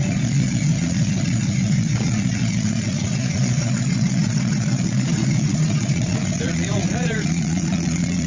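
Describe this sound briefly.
A 1998 Jeep Cherokee's 4.0 inline-six, with a ported 7120 head and an open Banks Revolver header, idling steadily with a deep, even exhaust note.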